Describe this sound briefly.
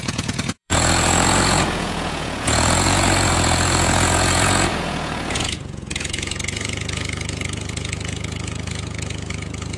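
Vehicle engines idling and running, in several segments that cut abruptly one into the next.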